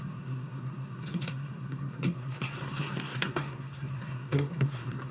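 Scattered light clicks and taps of small drone parts being handled on a workbench, over a steady low hum.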